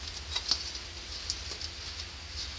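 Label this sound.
plastic cups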